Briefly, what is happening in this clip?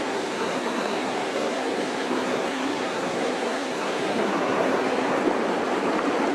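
Fast-flowing river rushing over rocks.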